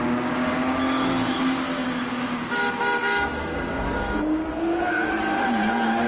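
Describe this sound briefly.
Car-chase mix of several hard-driven car engines revving, their pitch climbing and dropping through gear changes. Tyres squeal through the turns.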